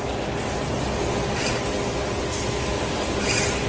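Steady low rumble of machinery at a tunnel construction site, with a faint steady hum coming in about a second in.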